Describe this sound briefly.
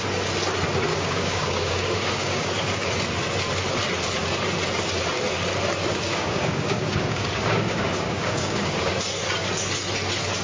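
Hammel VB 950 DK twin-shaft shredder crushing and tearing a car body: steady grinding and crunching of sheet metal over the machine's low engine hum, with a few sharper cracks.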